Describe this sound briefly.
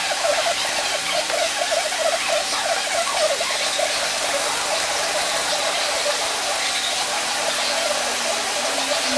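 A steady background hiss.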